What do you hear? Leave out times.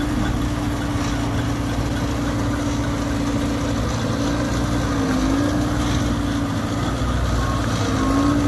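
Elgin Pelican street sweeper running steadily, its engine and hydraulics giving a constant drone with a held whine, while the gutter broom turns and the dump hopper is raised.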